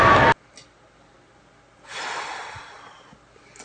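Ballpark crowd noise that cuts off suddenly half a second in; after a pause, a man's long breathy sigh about two seconds in, fading out over a second or so.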